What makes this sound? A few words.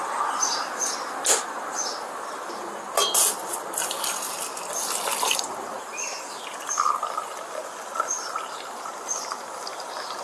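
liquid pouring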